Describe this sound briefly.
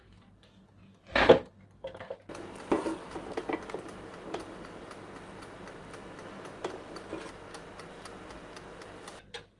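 Metal wire rack clinking against a cake tin and an air fryer basket several times.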